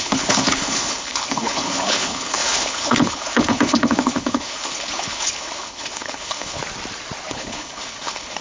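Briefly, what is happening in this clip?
Kayak paddling on a lake: the paddle dips and splashes, and water laps against the hull.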